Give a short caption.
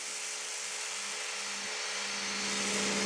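Britclean Goldstar hot water pressure washer's electric motor and triplex plunger pump running with a steady hum, with the hiss of a foam lance spraying thick foam.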